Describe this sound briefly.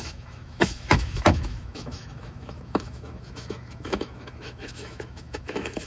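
Sharp plastic clicks as the A-pillar trim panel of an Infiniti G37 coupe is pressed by hand onto its retaining clips. Several single snaps.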